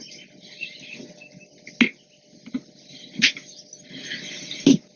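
OneUp EDC tap being worked back and forth in a bike fork's steerer tube with a tap wrench: a few sharp metal clicks and clinks, and about a second of scraping near the end as the tap cuts threads.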